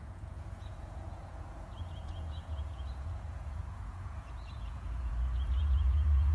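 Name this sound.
wind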